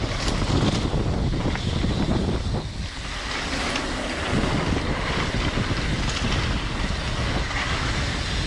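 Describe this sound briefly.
Wind buffeting an action camera's microphone over the rolling and rattling of a freeride mountain bike descending a trail at speed. The noise is steady.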